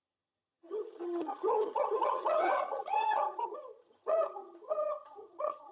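Several birds calling, with a dense run of short whistled notes that rise and fall and overlap one another. The calls start about half a second in and thin out toward the end.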